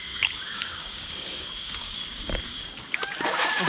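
Water sloshing and splashing in a shallow muddy fish pond as a wire basket net is worked through it, with a low thump about two and a half seconds in and busier splashing near the end. A steady high-pitched tone runs underneath.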